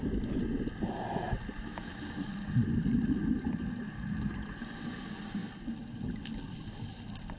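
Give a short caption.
Scuba regulator breathing heard underwater.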